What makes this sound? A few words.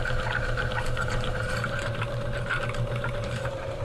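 small motor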